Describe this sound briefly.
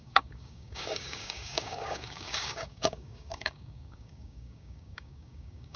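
Close handling noises of camp breakfast gear.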